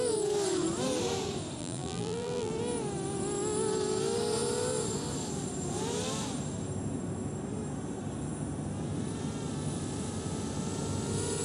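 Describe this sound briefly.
A 250-size FPV racing quadcopter's brushless motors and propellers whining, the pitch wavering up and down with throttle.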